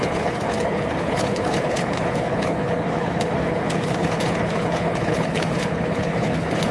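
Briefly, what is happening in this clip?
Volvo FH truck's diesel engine running at road speed with tyre and road noise, heard inside the cab.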